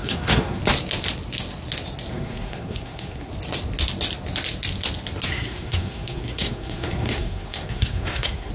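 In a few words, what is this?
dry leaves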